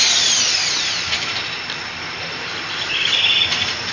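Corded electric drill spinning down after the trigger is released, its high whine falling in pitch and fading away by about one and a half seconds in.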